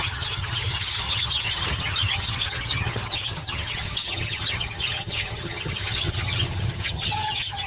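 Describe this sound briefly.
Many small cage birds chirping and twittering continuously in an aviary, with scattered sharp clicks, over a low steady rumble.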